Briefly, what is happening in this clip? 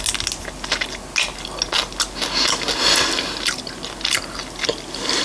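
Close-miked bites and chewing of a chocolate-coated ice-cream bar: scattered sharp crackles as the hard chocolate shell breaks, with softer mouth sounds between them.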